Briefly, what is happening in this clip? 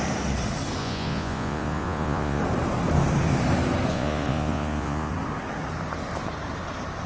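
Road traffic: cars passing on a two-lane road, the sound swelling as each one goes by and fading again.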